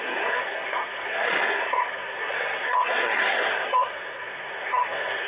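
RNZ International's AM shortwave broadcast on 15720 kHz, heard through a Sangean ATS-909X: hourly time-signal pips, five short beeps one second apart, counting down to the top of the hour. Underneath is a steady shortwave hiss that swells and fades.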